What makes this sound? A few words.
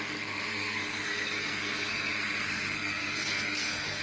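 bench grinder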